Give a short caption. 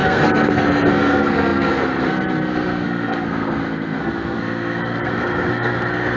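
Lexmoto Milano scooter's engine running on the move, heard over road and wind noise.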